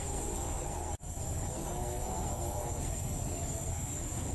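Steady high-pitched drone of insects trilling in the surrounding vegetation, which cuts out for an instant about a second in.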